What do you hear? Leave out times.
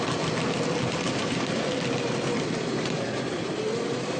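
Small electric motor of a model railway locomotive whirring as the train runs on sectional track, with the wheels clicking lightly over the rail joints.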